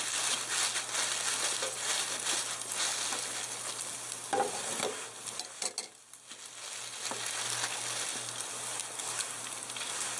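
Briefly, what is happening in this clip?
Bacon frying in a skillet and a New York strip steak searing on a charcoal grill grate: a steady sizzle.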